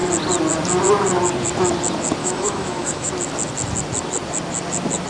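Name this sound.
cricket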